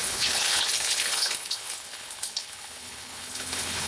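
Cassava fritters frying in hot oil in a wok: a steady sizzling hiss with crackling pops, loudest in the first second and a half, easing to a softer hiss in the middle and building again near the end.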